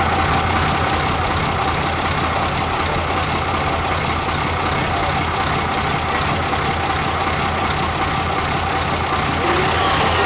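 Fire truck's engine running steadily at idle while it powers the raised aerial boom, with a constant whine over the low engine hum.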